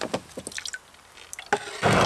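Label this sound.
canoe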